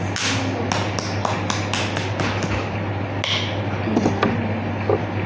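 Plastic squeeze bottle of tomato ketchup being shaken upside down, giving a quick run of sharp knocks for about two seconds, then a few separate knocks as it is squeezed. The bottle is nearly empty.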